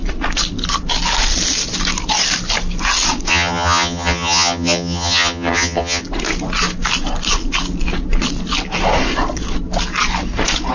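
Close-miked chewing of crispy fried food: a dense run of crunches as the batter breaks up in the mouth, with one sharper crunch near the end.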